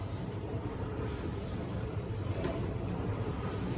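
Low steady room hum with a faint click about two-thirds of the way through, as the steamer tray is lifted off the rice cooker and set down.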